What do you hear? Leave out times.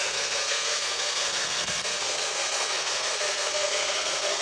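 Steady hiss with faint tones running through it that slowly waver up and down in pitch, which the uploader presents as unexplained humming at the grave.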